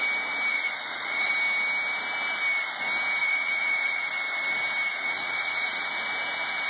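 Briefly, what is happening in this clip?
Jet turbine of a jet-powered Kenworth semi drag truck running while the truck sits at the line: a steady high-pitched whine over a constant rushing roar.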